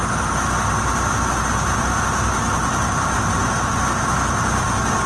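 Steady drone of a river passenger boat's engine running under way, heard from the open deck, mixed with an even rushing noise of water and air.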